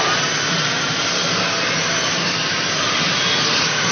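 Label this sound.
slot car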